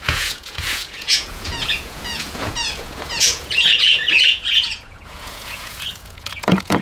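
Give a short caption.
Hand brush sweeping seed husks and feathers into a plastic dustpan in short scratchy strokes, with budgerigars chirping.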